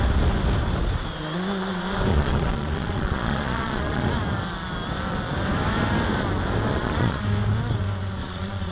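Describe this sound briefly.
DJI Phantom quadcopter's electric motors and propellers whirring, heard from the drone's own camera, the pitch wavering up and down as the throttle changes while it descends to land.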